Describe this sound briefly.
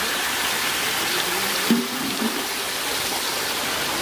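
Water gushing and splashing steadily from inlet pipes into shallow fish-rearing tanks.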